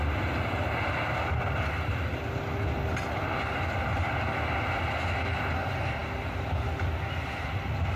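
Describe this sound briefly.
John Deere 7530 tractor running steadily while pulling a Massey Ferguson 185 small square baler that is baling hay, the machinery growing gradually louder as it comes closer.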